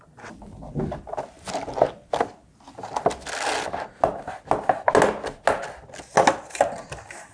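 Plastic case of a Simulant Amiga mechanical keyboard being pried open with a plastic card run along the seam: a short scrape, then a series of sharp clicks and snaps as the lid's clips release, coming thicker and louder in the second half.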